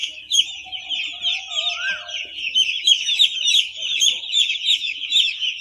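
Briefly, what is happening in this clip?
Hundreds of day-old broiler chicks peeping all at once, a dense, unbroken high-pitched chorus of short chirps.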